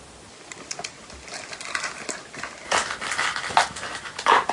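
Plastic bags crinkling and rustling as small items are handled, in short spells with small clicks, getting louder toward the end after a quiet first second or so.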